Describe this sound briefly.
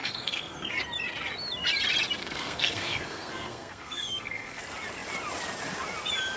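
Birds calling, many short, curling, overlapping calls, over a steady hiss like surf.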